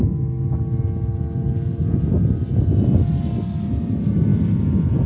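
Electric RC airplane flying overhead: its motor and propeller drone with a steady whine of several held tones, over a low rumble.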